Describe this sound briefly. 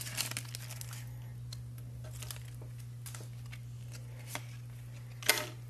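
Foil wrapper of a Pokémon three-card booster pack being torn open and unwrapped by hand.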